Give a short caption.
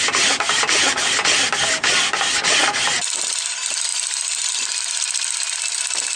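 A sanding block rubbed in quick back-and-forth strokes along a bass guitar's fingerboard, sanding the board level after the frets have been pulled.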